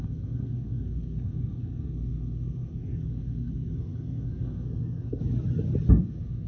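A steady low rumble, with one short thump about five and a half seconds in.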